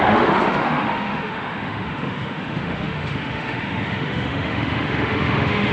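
Street traffic noise: a steady wash of passing vehicles, with a motor vehicle's engine growing louder near the end.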